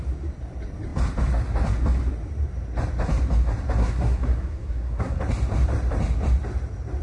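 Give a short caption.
Kintetsu Ikoma Line electric train crossing a railway bridge.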